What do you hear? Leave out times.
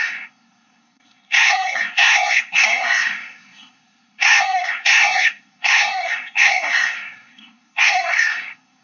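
Jackal calling.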